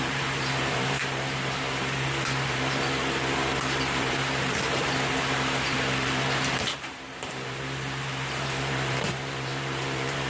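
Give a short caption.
Scissors snipping through the plastic strapping and wrap of a clothing bale.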